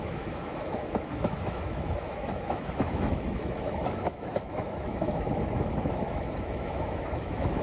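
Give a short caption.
Train hauled by a Class 31 diesel locomotive running along the line: a steady rumble of wheels on rail, with irregular clicks and knocks as the wheels pass over rail joints.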